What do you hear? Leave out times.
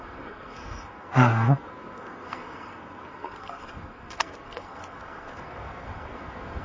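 Steady wash of shallow sea water over a reef flat.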